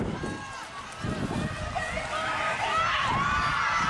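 Several voices shouting and calling out at once during open rugby play, building louder about three seconds in, over a gusty low rumble of wind on the microphone.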